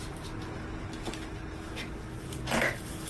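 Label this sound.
hand tools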